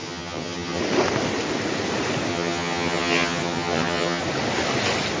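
Muddy floodwater flowing and churning past, making a steady rushing.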